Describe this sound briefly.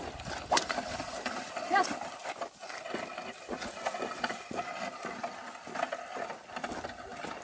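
Pair of oxen drawing a wooden plough through dry, dusty soil: hoof steps, clicks and scraping.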